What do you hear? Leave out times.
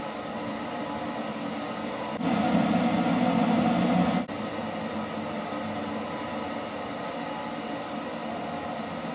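Centrifugal blower driven by a variable frequency drive, running steadily.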